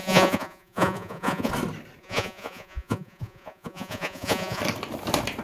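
Frozen potato fries dropped and shifted on a wire-mesh air fryer tray: a scatter of light, irregular clattering knocks.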